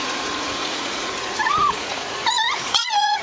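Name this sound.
dog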